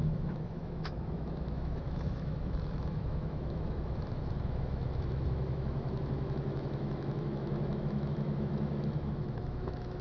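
Heard inside the cab of a MAN heavy truck cruising at highway speed: a steady low diesel engine drone mixed with road and tyre rumble. There is a faint short tick about a second in.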